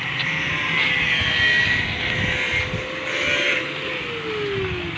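A motor running at a steady pitch, its pitch dropping smoothly near the end.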